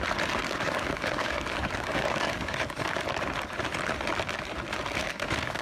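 Crumpled white packing paper crackling and rustling continuously as a hand rummages through it in a box.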